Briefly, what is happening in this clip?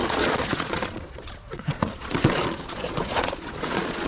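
Sheets of rusty corrugated roofing tin being lifted, pried and flipped with a snake hook, scraping and clattering against each other in a pile. There are several loud scraping surges, with sharp metallic clanks among them.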